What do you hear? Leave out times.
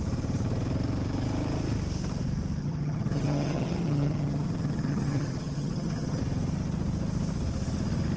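Quad bike (ATV) engine running as it is ridden off-road, the revs rising and falling over and over.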